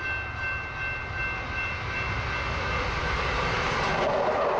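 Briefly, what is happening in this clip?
Railroad crossing bells ringing with a steady pulse while a light rail train passes.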